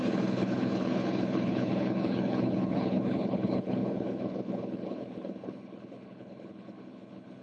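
Cirrus SR22T's turbocharged six-cylinder engine and propeller droning steadily at one pitch, heard inside the cockpit; the drone grows noticeably quieter about four and a half seconds in.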